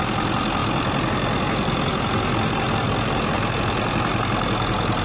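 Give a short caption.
A 2008 Ford F250's 6.4L V8 turbo diesel idling steadily.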